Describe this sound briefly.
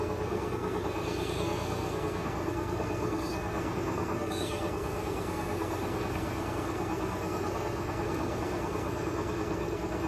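A boat's engine running steadily at an even speed, one unchanging drone.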